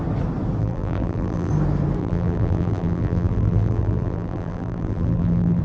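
Steady rumble of road traffic, swelling louder twice as vehicles go by.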